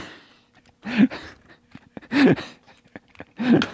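A man chuckling in four short, breathy bursts about a second apart.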